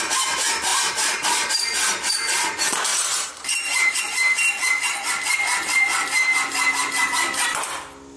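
Hacksaw cutting a steel rod held in a bench vise: rapid, even back-and-forth strokes with a metallic ringing from the rod. The sawing stops about seven and a half seconds in, followed by a couple of sharp clinks.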